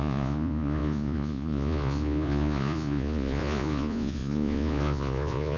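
Side-by-side UTV engine revving up and easing off again and again, its pitch rising and falling about once a second.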